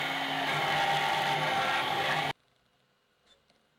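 Hand-held stick blender running steadily as it purées roasted red pepper and feta in a tall cup. The sound cuts off abruptly about two and a half seconds in.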